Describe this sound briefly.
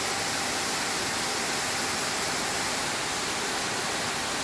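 Steady, dense noise of a maize milling plant's machinery running.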